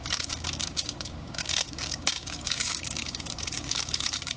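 A small foil blind bag crinkling and crackling in quick, irregular bursts as hands pull it open.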